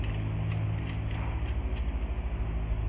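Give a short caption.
A steady low mechanical hum with a fine pulsing to it.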